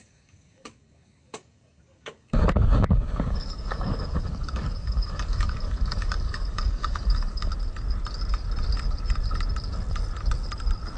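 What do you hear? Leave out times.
A faint rooster crow and a few light clicks.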